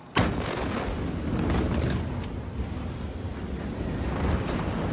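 The shock wave of a massive ammonium-nitrate explosion arrives about a third of a second in as one sudden, very loud blast. A sustained loud rumble follows, with a few sharp cracks scattered through it.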